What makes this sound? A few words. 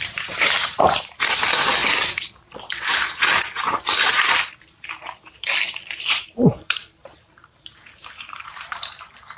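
rustling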